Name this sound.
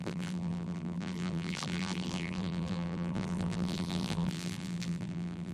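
vehicle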